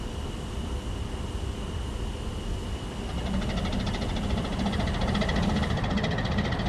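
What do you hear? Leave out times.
Diesel engine of an inland cargo motor ship running steadily as the ship pushes out of a boat-lift trough, its propeller churning the water.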